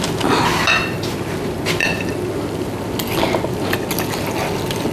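A metal server scraping and clinking against a metal baking tray as baked macaroni and cheese is dug out and lifted, with a sharp, briefly ringing clink about two seconds in and softer scrapes around it.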